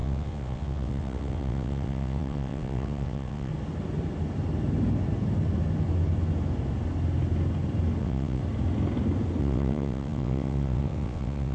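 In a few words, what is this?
helicopter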